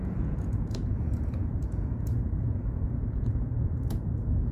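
Light, scattered clicks of hands handling motorcycle headlight wires and a wire connector, over a steady low background hum. The sharpest click comes about four seconds in.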